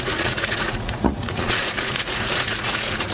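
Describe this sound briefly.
Plastic bag crinkling and rustling as carrots are taken out of it by hand.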